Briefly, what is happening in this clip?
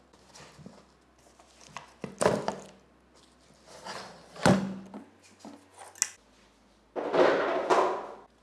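Clicks, knocks and clinks as the plastic housing of an air-conditioning evaporator is pried apart with pliers, and metal spring clips are pulled off and dropped on a table.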